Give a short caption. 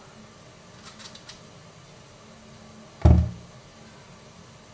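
Kitchen knife slicing cabbage on a chopping board: irregular short cutting taps.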